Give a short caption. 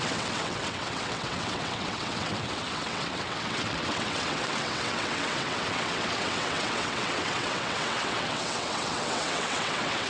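Wind buffeting the microphone in the open back of a moving truck at road speed, a loud steady rush mixed with tyre and road noise.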